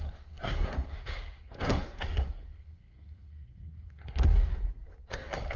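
A window being worked by its lever handle: a few rattling clatters, then one heavy thud about four and a half seconds in as the sash shuts against the frame, followed by a couple more clatters.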